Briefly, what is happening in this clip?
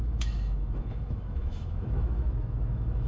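Shacman X3000 heavy truck's diesel engine running under load, heard inside the cab as a steady low drone.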